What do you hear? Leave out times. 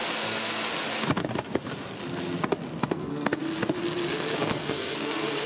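Fireworks crackling densely, a continuous hiss like heavy rain.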